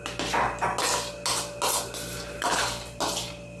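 A spoon scraping cooked, syrupy pineapple pieces out of a white bowl into a glass bowl of grated coconut: about seven soft, wet scrapes and plops.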